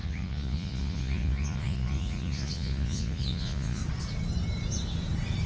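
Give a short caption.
Many songbirds singing and chirping over one another, a dense mix of short whistles, trills and chirps.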